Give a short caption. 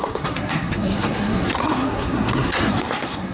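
Tennis rally on a clay court.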